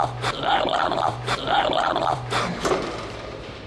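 A man breathing hard and grunting through a set of reps: about three strained, growly exhalations, each broken by a quick sharp breath, easing off about three seconds in.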